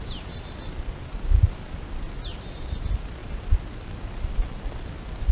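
A songbird sings the same short phrase three times, about two seconds apart: a sharp downward whistle followed by a quick run of four or five notes. Beneath it runs a steady hiss with a few soft low thuds.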